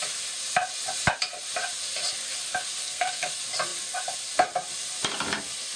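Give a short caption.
Chopped bacon sizzling as it fries in a non-stick pot, with a wooden spoon stirring it and knocking against the pot several times.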